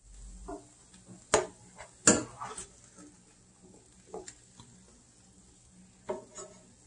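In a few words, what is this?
frying pan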